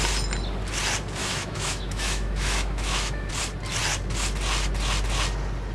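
A cloth rubbing a floor by hand in quick back-and-forth scrubbing strokes, about two a second, which stop about two-thirds of the way through.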